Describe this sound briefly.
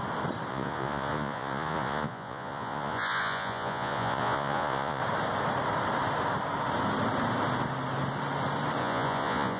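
Road traffic at a busy intersection: a steady wash of vehicle engine and road noise.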